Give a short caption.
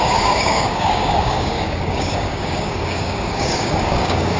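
Radio-controlled off-road model cars racing, their motors whining and rising and falling in pitch as they speed up and slow down, with wind rumbling on the microphone.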